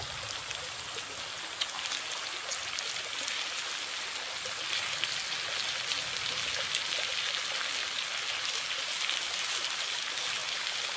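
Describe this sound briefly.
Stream water flowing, a steady rushing babble, with occasional faint clicks.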